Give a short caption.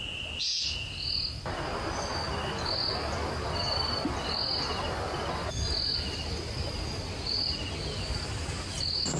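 Insects chirping in repeated short high calls, with faint low rumble underneath.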